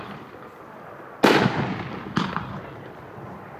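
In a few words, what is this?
fireworks cake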